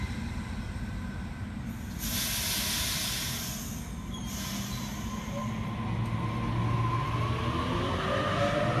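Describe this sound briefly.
Double-deck electric passenger train passing, its wheels and running gear building to a loud rumble with some wheel squeal.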